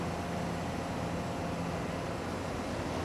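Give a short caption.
Heavy diesel paving machinery running steadily with a low, even hum.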